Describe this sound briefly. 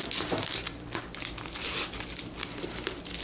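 Steamed blue crab shell being pulled and cracked apart by hands in disposable plastic gloves.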